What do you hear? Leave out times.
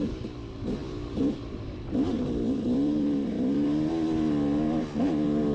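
KTM 300 two-stroke dirt bike engine running under load as it is ridden.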